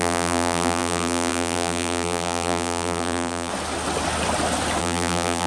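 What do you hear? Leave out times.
Small rocky woodland brook running steadily over stones and little cascades, an even rush and babble of water.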